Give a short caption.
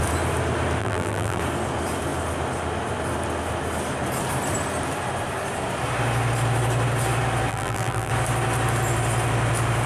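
Scania K320UB city bus's five-cylinder diesel engine and road noise heard from inside the passenger cabin as the bus drives along.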